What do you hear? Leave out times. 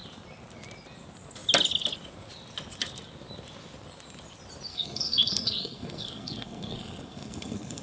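Small birds chirping and twittering over the faint rush of a wood fire burning in a fire pit, with a few sharp cracks from the burning logs.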